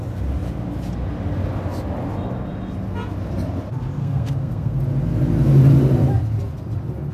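A motor vehicle's engine passing close by, growing louder to a peak about five and a half seconds in and then fading, over steady street traffic noise.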